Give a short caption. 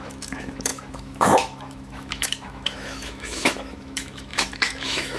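Close-up eating sounds of two people eating curry by hand: a quick string of wet lip smacks, sucking slurps and chewing clicks as snails are sucked from their shells.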